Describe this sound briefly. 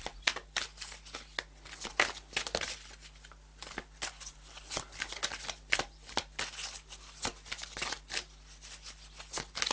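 A deck of oracle cards being shuffled by hand: a long run of quick, light clicks of card against card.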